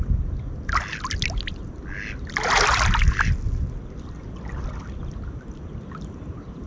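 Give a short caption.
Small waves lapping and washing over a pebble shore, with a duck calling: a few scattered calls early on.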